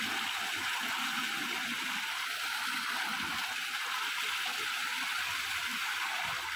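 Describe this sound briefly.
Spring water pouring from a pipe outlet into a brick basin in a steady rush, with irregular splashing as hands scoop the water to the face.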